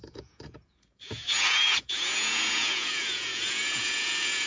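Cordless brushless drill/driver driving a bolt into a rubber grommet in a car's boot side panel to clamp a dog-guard bracket. The motor whirs up about a second in, stops for a moment, then runs steadily, its pitch sagging briefly as the bolt pulls tight.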